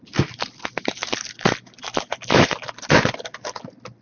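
Foil trading-card pack wrapper torn open and crumpled by hand: dense crinkling and crackling, with the three loudest crunches in the second half.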